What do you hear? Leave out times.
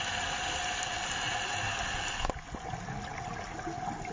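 Muffled underwater sound of scuba diving: a steady hum with hiss.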